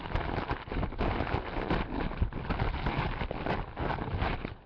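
Loud, dense crinkling and rustling of gift packaging being handled right at the microphone, a continuous crackle of many small clicks.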